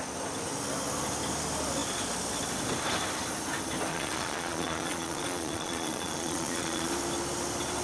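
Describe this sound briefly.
Interior of a Volvo B6BLE single-deck bus on the move.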